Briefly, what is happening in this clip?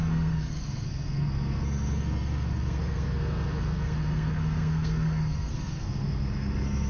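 Semi truck's diesel engine accelerating up through the gears, heard from inside the cab. The engine note and a high whine climb together in each gear and drop at each upshift, about six shifts, each gear held longer than the one before.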